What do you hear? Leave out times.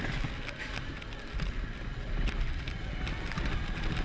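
Space Mountain roller coaster train running in the dark: a steady low rumble of wheels on the track with constant rattling and clattering.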